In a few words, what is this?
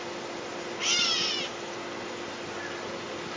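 catbird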